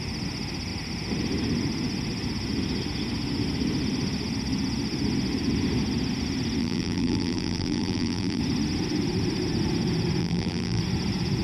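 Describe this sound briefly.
Outdoor rural ambience: a steady high-pitched drone.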